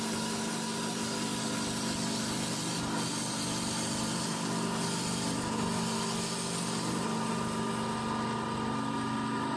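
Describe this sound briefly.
CNC wood turning and sanding lathe running, its motor-driven abrasive flap-brush wheels sanding a spinning turned wooden spindle: a steady motor hum under a loud, dense sanding hiss.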